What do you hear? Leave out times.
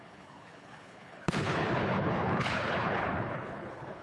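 Aerial firework shells bursting.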